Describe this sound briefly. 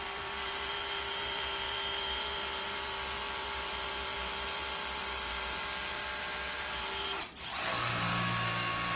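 A cordless 36-volt brushless pressure washer running, its pump drawing water from a bucket and spraying: a steady motor whine over the hiss of the jet.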